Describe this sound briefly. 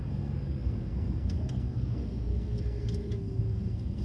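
Car engine and tyre rumble heard from inside the cabin of a moving car, steady and low.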